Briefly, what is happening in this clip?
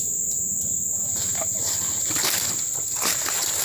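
Steady high-pitched drone of tropical forest insects, over footsteps in dry leaf litter and the crackle of twigs, with a few sharp snaps.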